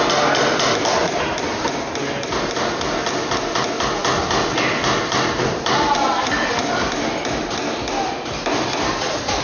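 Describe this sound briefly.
Claw hammers driving nails through a pine base plate into a wooden toolbox held in a bench vise.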